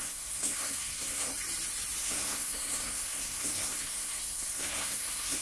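Vegetables and sauces sizzling in a hot metal wok while a metal spatula stirs them, with irregular clicks and scrapes of the spatula against the pan over a steady frying hiss.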